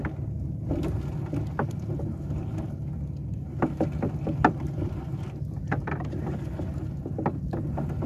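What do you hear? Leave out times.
Fishing net being paid out over the side of a wooden outrigger boat: irregular sharp knocks and clicks as the net and its floats and weights strike the hull.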